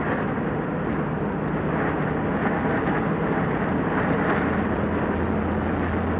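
Steady road and wind noise inside a car's cabin at highway speed, with a low engine drone that grows stronger about halfway through.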